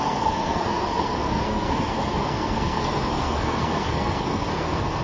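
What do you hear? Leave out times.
Onboard sound of a racing go-kart at speed: steady drive noise with a whine that falls and rises in pitch as the kart slows into and accelerates out of the corners.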